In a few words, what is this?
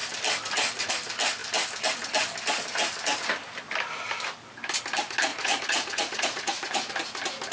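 spray bottle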